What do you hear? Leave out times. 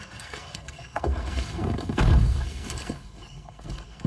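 Getting into a Mitsubishi light truck's cab: scattered knocks and rustling.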